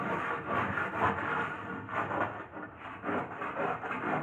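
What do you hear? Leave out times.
A long bar scraping rapidly back and forth over a painted plaster wall, taking off the old paint.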